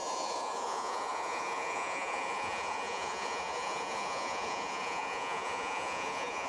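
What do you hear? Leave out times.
A steady machine whine holding several tones at once, wavering slightly.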